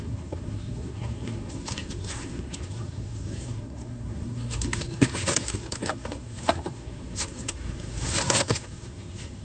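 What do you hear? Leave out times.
Water splashing and dripping as a hand dips and sloshes in the water beside a wooden canoe, with scattered sharp knocks and taps.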